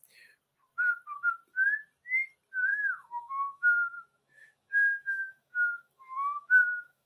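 A person whistling a short, wandering tune: a string of clear notes, some sliding up or down in pitch, starting about a second in.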